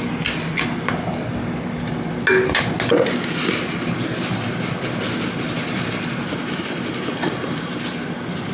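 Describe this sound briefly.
Kitchen food-preparation sounds: a knock from the metal pot and its lid.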